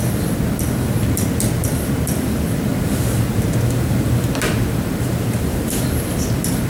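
Pen tip tapping and scratching on an interactive whiteboard as an equation is written: faint, irregular high clicks, one a little louder about two-thirds of the way through, over a steady low hum.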